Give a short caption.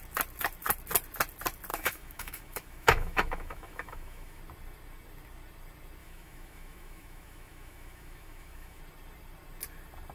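Tarot deck being shuffled by hand.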